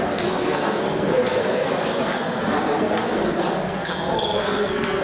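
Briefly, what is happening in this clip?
Table tennis ball being struck back and forth, clicking off the bats and the table in short runs of rallies with gaps between points.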